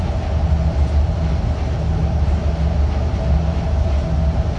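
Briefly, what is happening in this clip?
Nippori-Toneri Liner rubber-tyred guideway car cruising at speed, heard from inside at the front: a steady low running rumble with a constant hum over it.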